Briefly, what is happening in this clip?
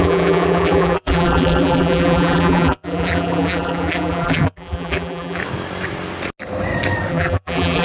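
Roadside traffic on a highway: motorcycles and other vehicles running and passing, their engine hum rising and falling.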